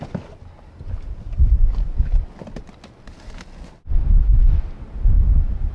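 Gusts of wind rumbling on the camera microphone, mixed with scattered scuffs and taps of boots and hands on rock as the hunters climb. The sound cuts out for an instant about four seconds in, and the wind rumble then comes back louder.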